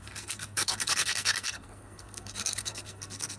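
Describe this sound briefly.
A flat hand file rasping against a small metal part in quick strokes.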